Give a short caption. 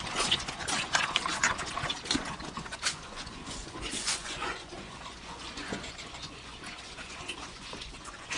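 Holstein dairy cows eating feed from a trough.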